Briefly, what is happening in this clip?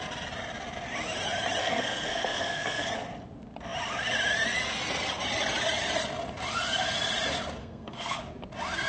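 Tyco Jack Knife radio-controlled truck's electric drive motor and gearbox whining as it drives on concrete.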